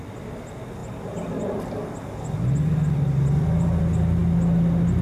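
A low, steady engine drone comes in about two and a half seconds in and grows louder, then holds. A faint, high ticking repeats about three times a second throughout.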